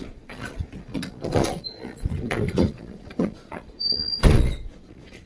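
Footsteps going down stairs, with the handheld phone rubbing and bumping against clothing: a run of irregular knocks, and a heavier thump about four and a half seconds in.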